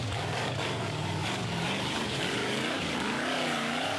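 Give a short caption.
Rock bouncer race buggy engines revving hard on and off, the pitch swinging up and down again and again as the throttle is worked on a steep dirt climb.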